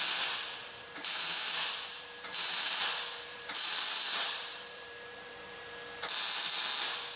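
MIG (wire-feed) welder arc crackling in six short bursts, stitch-welding a steel patch onto a thin sheet-steel fuel tank, with pauses between the bursts and a faint steady hum underneath.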